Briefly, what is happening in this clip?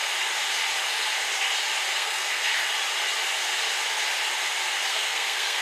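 Electric fan running with a steady, even whoosh.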